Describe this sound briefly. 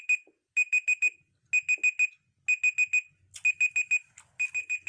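Smartphone countdown timer alarm going off as the five-minute timer runs out.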